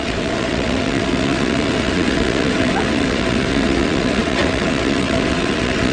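Steady whir of a kitchen range hood exhaust fan, with a few faint light clicks.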